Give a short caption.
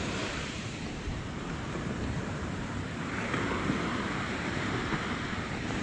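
Surf breaking and washing up a sandy beach.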